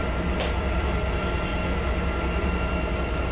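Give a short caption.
Cabin noise of a moving bus: a steady low rumble of engine and road noise, with a thin steady whine above it and a few light clicks and rattles.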